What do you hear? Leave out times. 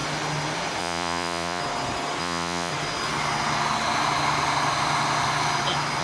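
Shark upright vacuum cleaner running steadily as it is pushed over carpet, its motor giving a constant whine.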